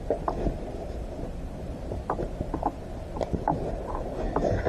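Light, scattered clicks and taps of small metal parts being handled over a tractor shifter housing on a workbench, over a low background rumble.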